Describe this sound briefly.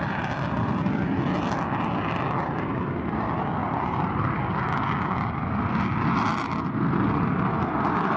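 F-22 Raptor's twin turbofan jet engines running loud and continuous through flight manoeuvres.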